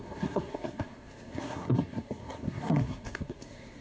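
Handling of a rigid perfume presentation box as it is opened by hand: a few separate knocks and taps, the loudest about two seconds in and another about a second later.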